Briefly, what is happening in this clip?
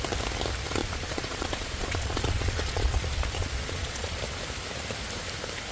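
Steady rain falling, with a dense patter of drops striking the ground, leaves and stones.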